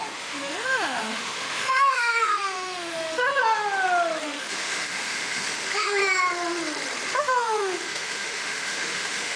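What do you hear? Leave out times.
Bathtub spout running full into a filling bubble bath, a steady rush of water.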